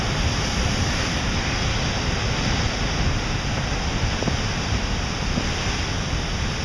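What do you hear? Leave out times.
Pacific Ocean surf breaking on a rocky shore: a continuous rush of waves and foam that swells and eases as sets come in, with wind buffeting the microphone.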